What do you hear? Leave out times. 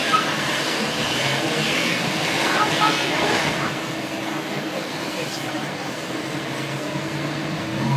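Interior sound of a Class 323 electric multiple unit: a steady electrical hum runs throughout.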